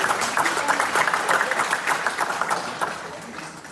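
Audience applauding, a dense patter of many hands clapping that thins out and fades over the last second.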